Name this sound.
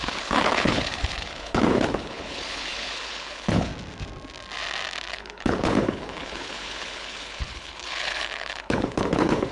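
fireworks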